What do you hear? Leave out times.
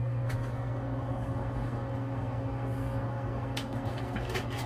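A steady low electrical hum.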